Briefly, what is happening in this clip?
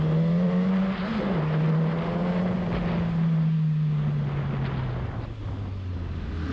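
Motorcycle engine heard from the rider's seat while climbing a winding road.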